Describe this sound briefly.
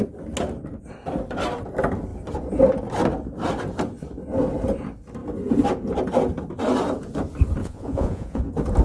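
Steel fish tape being pushed and worked through a wall-box opening into the cavity behind wood paneling, scraping and clicking against the paneling and foam insulation in irregular bursts.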